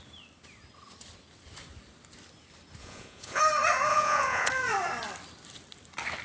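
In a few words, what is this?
rooster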